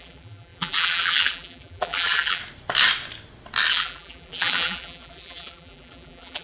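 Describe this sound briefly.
Handheld tape runner laying strips of adhesive onto cardstock: about a dozen short, rasping zips in quick succession.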